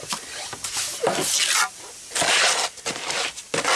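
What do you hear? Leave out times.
Trowel scraping and scooping cement patch mix in a mortar tub and working it into the concrete edge: about a dozen short scrapes at an uneven pace.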